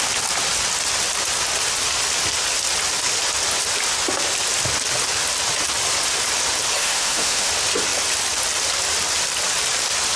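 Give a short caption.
Steady rain falling, with scattered sharp drop hits.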